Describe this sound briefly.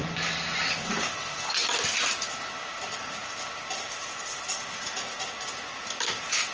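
Metal lathe drilling the bore of a boring-bar sleeve with a twist drill in the tailstock chuck: irregular metallic clicks and clinks of chips.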